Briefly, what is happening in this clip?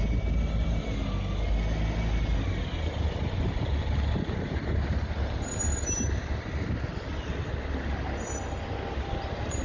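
Diesel bus engine running close by.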